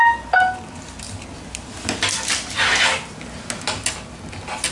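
Three or four short chime-like notes in quick succession at the start. After them come small clicks, taps and two brief rustles from hands handling the phone's internal parts and flex cable.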